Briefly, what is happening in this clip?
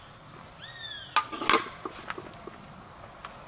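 Knocks, clatter and thuds of camp gear being handled and set down, a dozen or so sharp impacts spread through.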